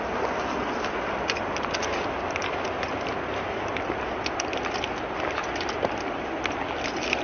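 Footsteps on a dirt trail scattered with dry leaves and pine needles, with many small irregular crunches and crackles over a steady background hiss.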